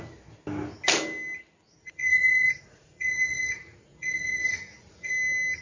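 Haier top-load automatic washing machine churning a soapy load, then beeping four times about once a second, each a steady high tone about half a second long: the signal that the wash cycle has finished. Just before the beeps there is a short rising sweep.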